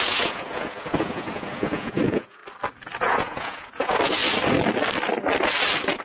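Snowboards scraping over packed snow as they turn. The rough noise swells and fades with each turn: loud at first, quieter in the middle, and swelling again over the last few seconds.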